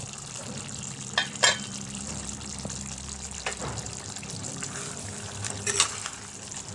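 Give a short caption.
Jackfruit curry bubbling and sizzling in a metal karahi over a steady low hum. A metal spoon scrapes and knocks against the pan a dozen or so times as the curry is stirred.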